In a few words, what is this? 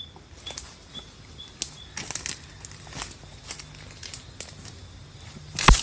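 footsteps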